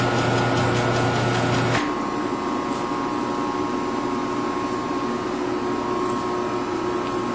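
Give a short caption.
Steady hum of workshop machinery.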